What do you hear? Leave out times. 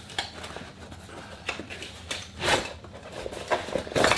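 Handling sounds from a metal water bottle and its nesting metal cup being worked out of a fabric pouch: cloth rustling with scattered clinks and knocks of metal.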